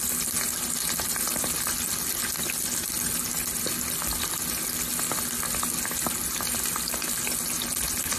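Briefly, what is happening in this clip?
Eggs frying in hot oil in a pan.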